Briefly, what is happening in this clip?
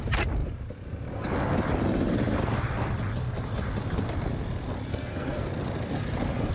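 A vehicle's motor running steadily with a low rumble.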